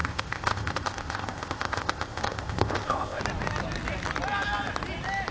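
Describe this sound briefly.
Live pitch sound of an amateur football match: players shouting to one another a few times, over a steady patter of running footsteps on artificial turf.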